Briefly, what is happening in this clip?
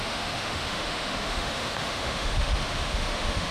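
Steady rushing of water, an even hiss with no break.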